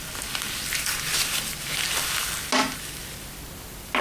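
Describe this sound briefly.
Hands kneading and stretching glossy slime mixed with glitter, fake snow and small plastic buttons: irregular sticky squishes, pops and crackles.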